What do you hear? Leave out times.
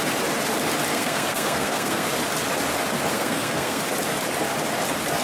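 Steady rain falling, a dense even hiss with sharp individual drop ticks.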